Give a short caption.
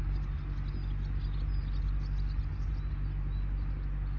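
Distant IHC 844 AS tractor's diesel engine droning steadily as it pulls a meadow roller.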